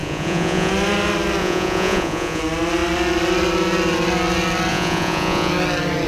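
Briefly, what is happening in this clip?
DJI Phantom 3 quadcopter's propellers whirring as it hovers low and sets down, the pitch wavering as it manoeuvres.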